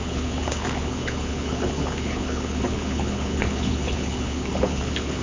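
A person sipping and swallowing sparkling water from a can, heard as faint small ticks and wet sounds over the steady low hum of a dishwasher running.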